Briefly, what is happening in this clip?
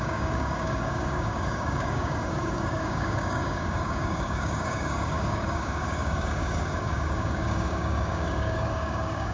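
New Holland TX66 combine harvester running steadily while threshing wheat: the engine and threshing machinery drone at an even level.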